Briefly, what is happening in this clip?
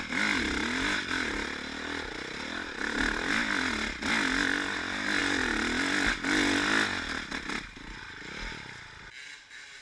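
Honda CRF450R four-stroke dirt bike engine revving hard under load up a steep hill climb.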